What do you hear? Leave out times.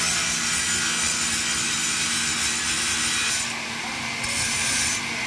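Electric arc (stick) welding on a steel truck leaf spring.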